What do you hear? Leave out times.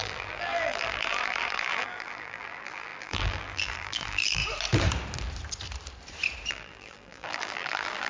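Table tennis rallies: quick, sharp clicks of a celluloid ball striking rubber bats and the table, with crowd applause and voices in a large hall between points.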